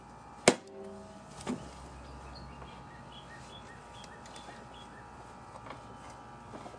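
Small mallet striking a push mower's blade to knock its bent crankshaft straight: two hard blows about a second apart, each leaving a brief metallic ring, and a weaker third blow about one and a half seconds in.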